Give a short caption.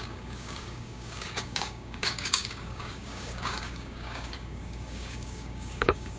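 Die-cast Thomas Take-n-Play toy train rattling and clicking along plastic playset track, with many irregular sharp metallic clicks and knocks.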